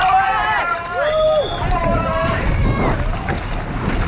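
People shouting over wind rushing across a helmet-camera microphone as a downhill mountain bike speeds down a dirt trail. The shouts stop about three seconds in, leaving only the wind and trail noise.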